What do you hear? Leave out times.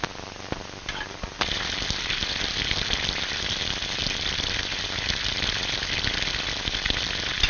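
Surface hiss and crackle of an early-1930s optical film soundtrack, with no dialogue. It opens with a moment of dead silence.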